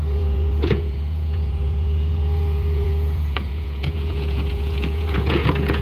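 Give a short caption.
John Deere compact excavator's diesel engine running steadily while the machine digs, its note changing as the arm and bucket work. A few sharp knocks of the steel bucket against dirt and rock come at irregular moments.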